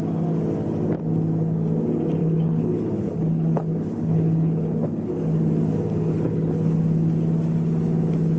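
Boat engine running with a steady low drone, dipping briefly a few times, with a few faint clicks.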